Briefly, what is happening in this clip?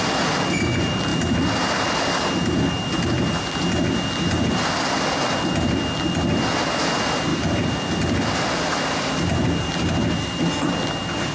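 Whitney 3700-ATC CNC punch/plasma combination machine at work.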